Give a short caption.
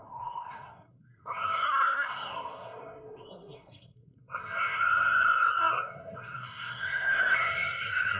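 Domestic cats yowling at each other in a standoff.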